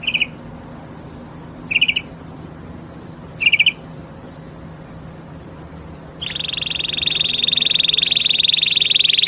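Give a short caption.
Canary singing.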